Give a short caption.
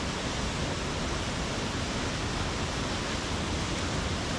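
Small waterfall swollen with muddy floodwater, pouring over rock and churning in the pool below: a loud, steady rush of falling water.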